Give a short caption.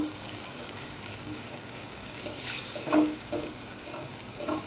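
Scrambled eggs sizzling in a nonstick frying pan while a silicone spatula stirs them. The spatula knocks and scrapes against the pan in an irregular string of short strokes over a steady sizzle.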